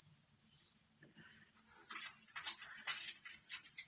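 Steady, high-pitched insect chirring, like a chorus of crickets or cicadas, running without a break. In the second half come several short scuffs and rustles, fitting the cats pawing at each other on a plastic stool.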